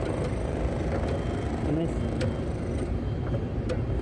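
Foosball table in play: scattered sharp clacks of the plastic players knocking the ball and the rods banging, over steady background noise.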